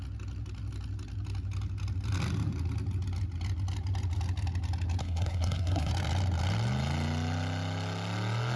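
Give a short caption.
Chevrolet Silverado 'Cat Eye' pickup with a freshly installed engine doing a burnout, tyres spinning in smoke.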